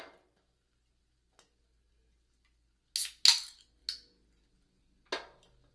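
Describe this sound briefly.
Aluminium drink cans knocking and clinking as they are picked up and set back down on a table: a series of sharp knocks, several in quick pairs.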